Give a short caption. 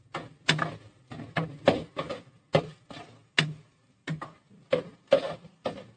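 A spatula scraping and knocking against a non-stick pot as chicken liver pieces are stirred and fried with ginger-garlic paste.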